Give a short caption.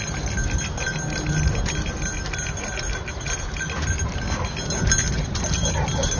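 Dog's collar tag and leash clip jingling and clinking irregularly as the dog walks, over a steady low rumble.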